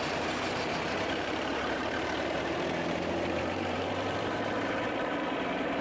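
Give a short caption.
Diesel shunting locomotive (locotracteur) running under load as it hauls a rake of passenger coaches past, with the coaches' wheels rolling over the rails.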